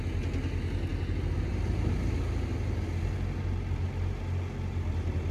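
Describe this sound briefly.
Diesel engine of an Escorts Hydra crane running steadily while pulling.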